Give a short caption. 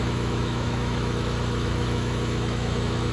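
Pressure washer's engine running steadily at constant speed, under an even hiss of water spray on concrete.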